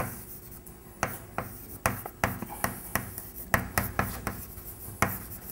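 Chalk writing on a blackboard: a string of faint, irregular short taps and scratches as words are chalked up.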